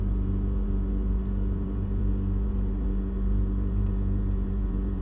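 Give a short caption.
Steady low electrical hum with a buzzy edge, unchanging throughout.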